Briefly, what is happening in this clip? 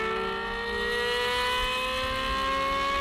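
Ferrari 430 Scuderia's V8 with headers and a free-flowing exhaust, running loud under way: its pitch rises as it accelerates and sags as it eases off, broken several times by sharp cracks at the gearshifts, over a low rumble.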